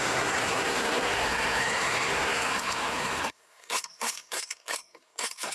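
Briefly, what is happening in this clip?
Armoured patrol vehicles driving over a muddy dirt track, with steady engine and tyre noise.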